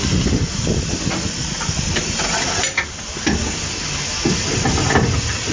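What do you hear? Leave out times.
Saxon IV K narrow-gauge steam locomotive standing, steam hissing steadily.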